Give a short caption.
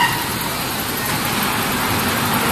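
Steady mechanical hum and hiss of running machinery on a garment factory floor.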